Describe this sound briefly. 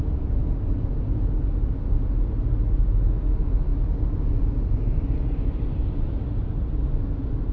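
Steady low rumble of a car's engine and tyres heard from inside the cabin while driving at highway speed.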